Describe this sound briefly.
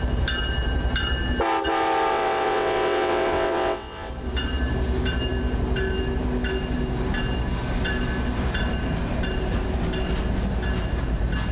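A train rolling past, a steady loud rumble with its wheels clicking over rail joints at a regular beat.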